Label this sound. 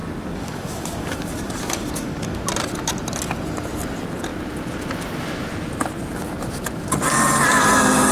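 bill acceptor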